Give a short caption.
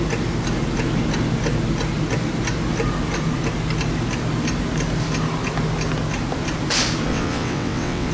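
Warmink (Wuba) mechanical mantel clock ticking steadily, with evenly spaced, even beats.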